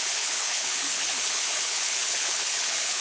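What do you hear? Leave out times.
Small waterfall spilling over rock ledges into a shallow pool: a steady, loud rush of splashing water.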